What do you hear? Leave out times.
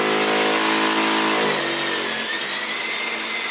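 Electric hammer drill running and hammering into concrete with a steady buzzing clatter.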